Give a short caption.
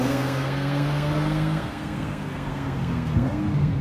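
Nissan 350Z's V6 engine revving.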